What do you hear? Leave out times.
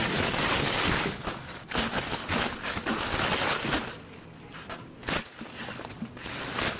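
Bushes and weeds rustling in irregular swells that rise and fall, with a few sharp twig-like snaps.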